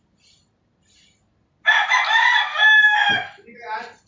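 A rooster crowing once, a single call of about a second and a half, starting about two seconds in. A short low thump comes near the end of the call.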